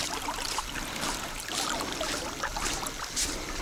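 River water lapping and trickling against the side of an inflatable boat, with small irregular splashes, a few sharper ones near the end.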